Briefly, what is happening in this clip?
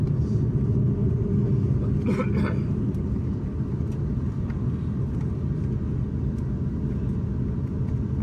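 Steady low rumble of cabin noise aboard an Airbus A350-941 airliner.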